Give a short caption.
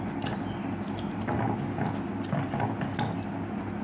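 Eating by hand from a steel plate: fingers mixing and squishing rice.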